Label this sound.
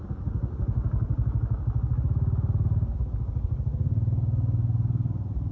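motorcycle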